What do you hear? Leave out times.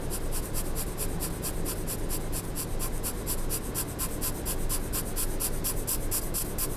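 Graphite pencil shading on drawing paper.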